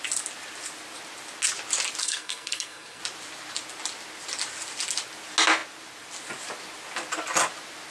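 Clear plastic packaging crinkling, with light clicks of small parts, as a dummy load and its connectors are unwrapped and handled; one louder crinkle about five seconds in.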